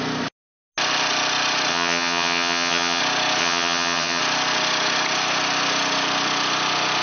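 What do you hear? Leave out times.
A small engine running steadily at constant speed.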